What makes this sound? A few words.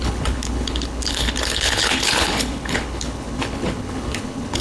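card pack wrapper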